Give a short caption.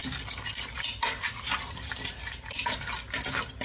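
A black plastic spoon stirring chopped vegetables, peas and bacon in a pressure-cooker pot, with quick clicks and scrapes against the pot's sides.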